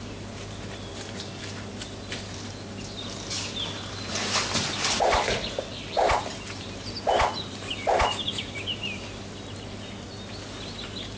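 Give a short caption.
Kitchen utensils and dishes knocking and clinking in short irregular clusters.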